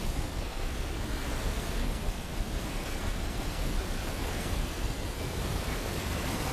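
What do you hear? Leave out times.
A waterfall's torrent pouring through a narrow rock gorge: a loud, steady rush of water.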